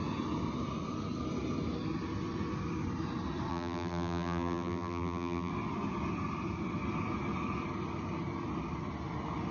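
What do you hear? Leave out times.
Propane weed-burner torch running with a steady, loud rush of flame, played over squirrel carcasses on a wire grate to singe off the fur.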